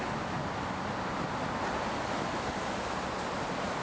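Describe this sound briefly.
Steady road-traffic noise.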